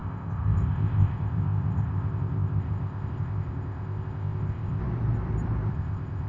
VEHCar loud car driving and parking TK SASSMKH8020
A car with a loud exhaust drives through my neighborhood, then parks under my window, revs the engine for a bit then stops. Then starts up again for a bit before turning the car off again.
Microphones: Sennheiser MKH 8020 in SASS
Recorder: Zaxcom Maaxx
automobile, car, city, engine, exhaust, field-recording, loud, outside, start, urban, vehicle, vroom